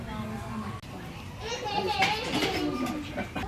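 Children's voices and background chatter. About one and a half seconds in there is a burst of high-pitched children's shouting, and another short high call near the end.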